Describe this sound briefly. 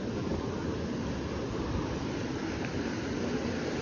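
Steady rushing of waterfall and river cascades, an even hiss with no breaks.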